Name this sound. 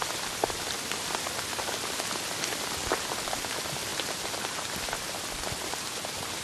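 rain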